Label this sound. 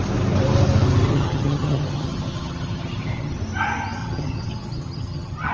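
vehicle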